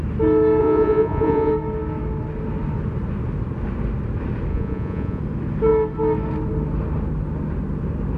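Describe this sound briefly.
Duronto Express coaches rolling slowly and steadily across a viaduct, hauled by a WDP4 diesel locomotive.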